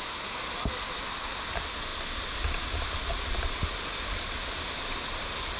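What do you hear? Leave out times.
Water of a small rocky forest stream cascade rushing over boulders, a steady hiss.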